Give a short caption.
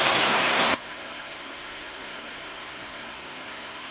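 Stream water running and splashing over rocks, heard as a steady rushing hiss.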